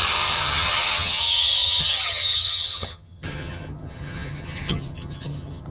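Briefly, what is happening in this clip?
Angle grinder cutting through a steel exhaust hanger rod, sparks flying.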